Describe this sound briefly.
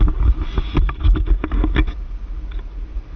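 Wind buffeting the microphone of a handheld camera in flight under a tandem paraglider, with knocks and rubbing as the camera is handled.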